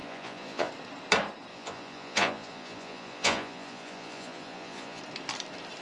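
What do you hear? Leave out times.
Breakfast frying in a pan on a two-burner propane camp stove: a steady sizzle and burner hiss throughout. Scattered clinks and knocks of a utensil on the pan and stove come over it.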